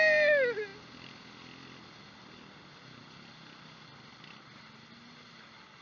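A loud, held, high-pitched whoop that drops away under a second in, then the faint steady hum of a four-wheeler engine running.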